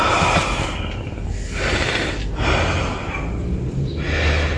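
A person breathing close to the microphone: several slow breaths, each a soft rush of air with short pauses between.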